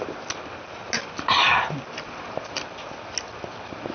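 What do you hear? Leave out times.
A person eating sea grapes with chili: wet mouth clicks and chewing, broken by loud hissing breaths out through the open mouth.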